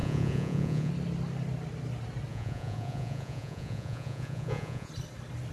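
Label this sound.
vehicle engine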